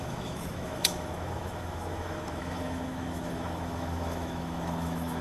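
Steady low hum of idling vehicle engines, with a single sharp click about half a second in.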